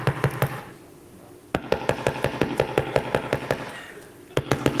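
Rapid, even knocking on a door, about six or seven knocks a second, in runs of about two seconds separated by short pauses.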